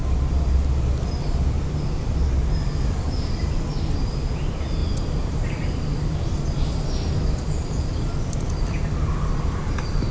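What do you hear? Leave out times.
Forest ambience: a steady low rumble with scattered short bird chirps and whistles through it.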